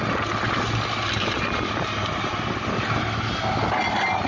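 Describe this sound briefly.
Volvo crawler excavator's diesel engine running steadily under load as it digs and dumps soil.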